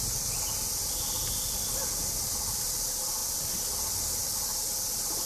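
Steady high-pitched forest insect chorus, with a faint low rumble underneath.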